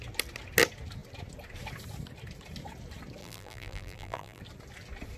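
A plastic bottle of engine oil mixed with RVS Technology treatment gel, shaken hard so the liquid sloshes inside, mixing the gel into the oil. Scattered sharp clicks, the loudest a bit under a second in.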